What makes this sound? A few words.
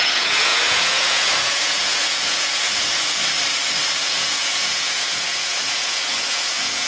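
angle grinder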